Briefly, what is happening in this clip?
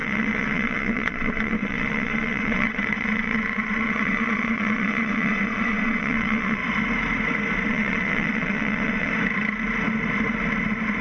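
BMW F650 GS motorcycle running at a steady cruise, its engine drone mixed with wind and road noise as picked up by a camera mounted on the bike.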